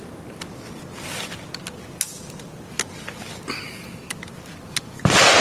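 Ruger SFAR rifle being worked by hand after a failure to extract: a few sharp metallic clicks, then a loud rack of about half a second about five seconds in, as the charging handle is pulled to clear the stuck case.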